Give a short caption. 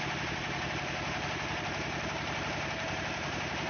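Log band saw cutting through a teak log: the saw's motor and the blade running steadily through the wood, a loud, continuous machine noise.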